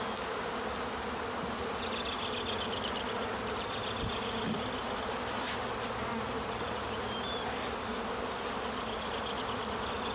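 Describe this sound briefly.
A honeybee colony buzzing steadily from an opened hive, the dense hum of many bees. A few short knocks sound as the wooden hive boxes are handled.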